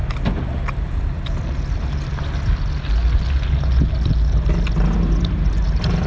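A low, steady motor drone, louder from about halfway in, most likely a boat engine in the harbour. Scattered sharp clicks and cracks come over it as a cooked lobster's shell is pulled apart.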